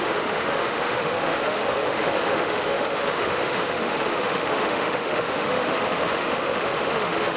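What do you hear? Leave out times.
Road roller's engine running steadily with a loud, fast rattle.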